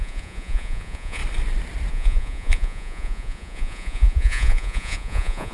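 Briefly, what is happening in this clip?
Footsteps through leafy forest undergrowth, with leaves and twigs crackling now and then, over a low, uneven rumble of wind and handling noise on a body-worn camera's microphone.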